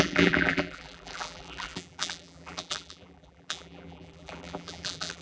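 Handling noise of a metal dent-puller lever being fitted onto a hot-glued pulling tab on a motorcycle fuel tank: a brief rustle just after the start, then scattered light clicks and taps.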